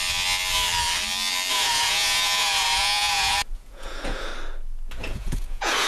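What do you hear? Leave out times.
Electric body shaver running steadily as it shaves leg hair.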